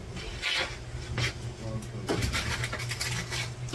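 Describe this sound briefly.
Small objects being picked up and set down on a dresser top: scattered light knocks and clicks with some rustling.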